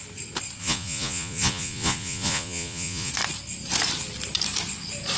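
Soil being worked over a freshly filled grave: irregular sharp knocks, about two or three a second, and two short rustling scrapes near the end. A steady high insect chirp runs behind.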